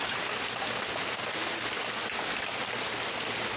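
Steady rain falling, a continuous even hiss scattered with many small, sharp drop ticks.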